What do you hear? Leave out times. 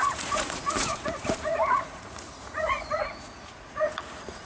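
Fox-hunting hounds yelping in quick runs of short, repeated cries, giving tongue as they run a trail through the brush.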